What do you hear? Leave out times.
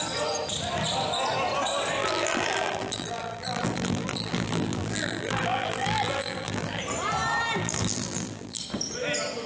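Basketball game sounds in a gymnasium: a basketball bouncing on the hardwood floor, mixed with players' and spectators' voices, all ringing in the large hall.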